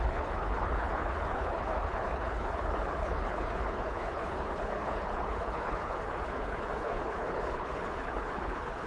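Twin turbofan engines of an Airbus A330-300 running as the airliner taxis away, a steady rumble and roar with a deep low end that slowly fades as it moves off.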